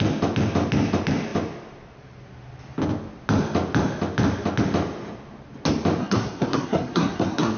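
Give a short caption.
Body hammer tapping a dented car door panel with a body dolly held on the other side.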